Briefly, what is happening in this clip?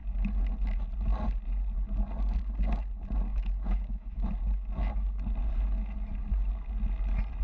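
A mountain bike riding fast over a rough, snowy trail: tyres running on packed snow and ruts, with frequent rattling knocks from the bike over bumps, under a steady heavy rumble of wind buffeting the camera's microphone.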